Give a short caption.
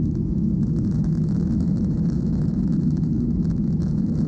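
Steady deep rumble of a Boeing 737-800's CFM56-7B engines and rushing air, heard inside the cabin from a window seat while the airliner descends on approach to landing.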